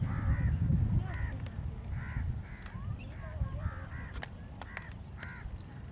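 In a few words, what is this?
bird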